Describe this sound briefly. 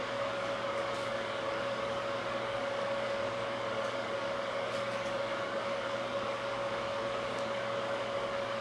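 Bathroom exhaust fan running.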